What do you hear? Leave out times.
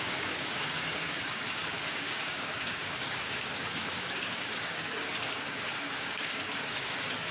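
Heavy rain pouring steadily onto a road, with motorcycles and cars passing through the standing water.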